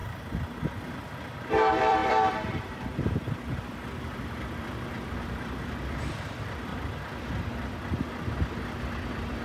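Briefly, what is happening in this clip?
Open-top hopper cars rolling slowly past on the rails, a steady rumble of steel wheels with scattered knocks and clanks.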